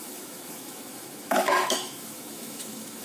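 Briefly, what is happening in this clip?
Short metal clinks and knocks from handling espresso gear, a metal portafilter and utensils. Most are light.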